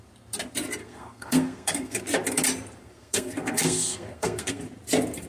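Kitchen clean-up handling noise: irregular clicks, knocks and short rattles of dishware and utensils being moved and wiped.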